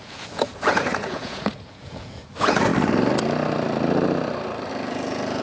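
Small portable inverter generator being pull-started: a few short rasps of the starter cord, then the engine catches a little over two seconds in, shifts in pitch briefly and settles into a steady run.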